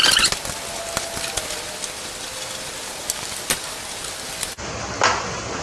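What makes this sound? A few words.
engine parts handling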